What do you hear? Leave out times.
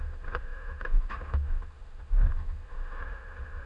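Irregular low thumps and rustling of a body-worn camera moving with the wearer's steps and gear, with scattered small clicks.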